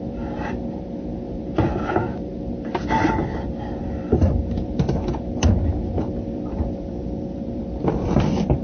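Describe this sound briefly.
Organ pedals pressed by feet in soft slippers: irregular clicks and knocks, a handful of them sharper, over a faint steady hum.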